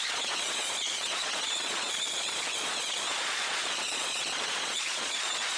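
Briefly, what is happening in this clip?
Low wind rumble on the microphone.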